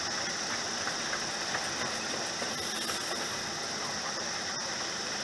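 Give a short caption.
Chance Rides miniature train running steadily along its track, with engine noise and the rattle of the open passenger car.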